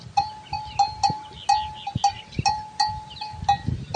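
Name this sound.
camel bell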